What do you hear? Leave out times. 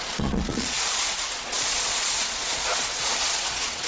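Packing plastic crinkling and rustling in irregular crackles as a motorcycle alloy rim is lifted from its cardboard box and handled in its wrapping.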